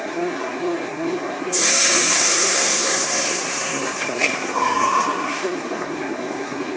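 A JR 115-series electric train standing at the platform lets out a sudden loud hiss of compressed air about a second in, which fades away over about four seconds, with a sharp click partway through. A steady hum from the train runs underneath.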